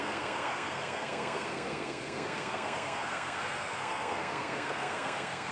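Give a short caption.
Pressure washer running, its water jet hissing steadily as it blasts grime off a slatted bamboo floor, with a low steady hum underneath.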